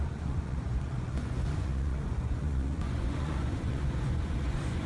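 Steady low rumble of a car engine idling.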